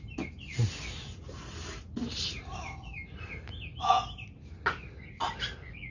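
A person imitating lightsaber sounds with his mouth: breathy hissing swooshes and a wavering, whistle-like high hum, with the loudest burst about four seconds in.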